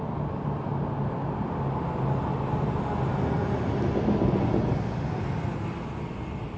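A motor vehicle passing: a steady engine and road hum that builds to its loudest about three and a half to four and a half seconds in, then fades away.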